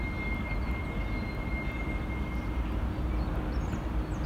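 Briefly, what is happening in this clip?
Steady low rumble and hiss of outdoor background noise.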